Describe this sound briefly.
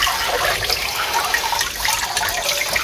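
Sink tap running steadily, the water splashing over hands and a Budgett's frog as it is rinsed and landing in a shallow plastic tub of water below, a continuous light splashing trickle.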